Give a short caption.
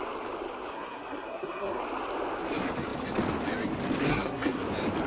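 Water rushing and splashing along a racing yacht's hull, a steady wash.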